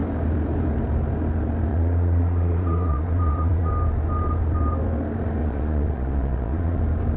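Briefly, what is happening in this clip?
Bobcat skid steer's diesel engine running steadily at working speed.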